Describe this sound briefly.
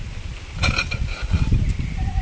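Clinks and knocks of a black cooking pot's lid being lifted off and set down on a wooden table, with hands and a utensil working in the pot. There are a few sharp clicks.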